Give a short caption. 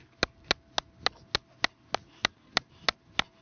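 A hammer striking the top of a wooden post, driving it into the ground.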